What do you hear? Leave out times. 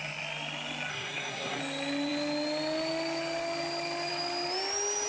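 Iskra power drill running free with an empty chuck.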